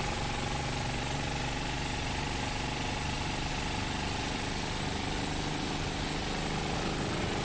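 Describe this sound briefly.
Dompeng single-cylinder diesel engine driving a racing longboat, running hard and loud with a knocking clatter over the rush of wind and water.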